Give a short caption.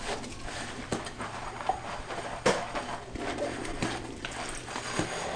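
Dishes being washed by hand in a stainless-steel sink: water splashing as a ceramic bowl is rinsed and rubbed, with a few sharp clinks of crockery.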